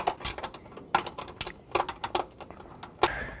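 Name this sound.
hood latch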